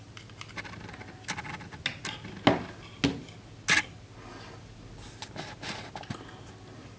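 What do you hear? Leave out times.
Handling noise from a smartphone with a USB flash drive plugged into it, on a wooden desk.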